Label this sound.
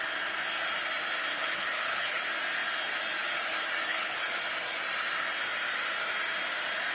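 heat gun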